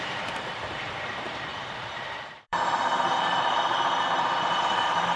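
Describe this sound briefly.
HO scale model Amtrak passenger train running along the track, its wheels and motor making a steady rolling hum.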